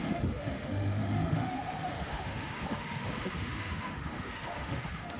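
Dirt bike engine running at trail speed, its pitch rising and falling with the throttle, under a steady hiss of noise.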